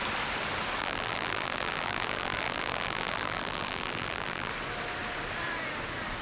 studenice, slovenia - confluence, three springs
Poljčane, Slovenia, 1 May 2013